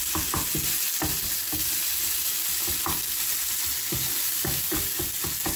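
Tomato chutney sizzling steadily in a nonstick frying pan while a wooden spatula stirs it, with irregular quick scrapes and knocks of the spatula against the pan, several a second.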